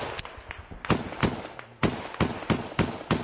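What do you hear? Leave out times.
Close gunfire.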